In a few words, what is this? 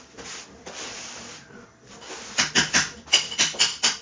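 hammer and chisel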